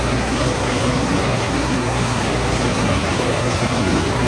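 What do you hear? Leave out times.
Steady whir and hum of fish-room equipment: electric fans and aquarium pumps running together, with a constant low hum underneath and no distinct events.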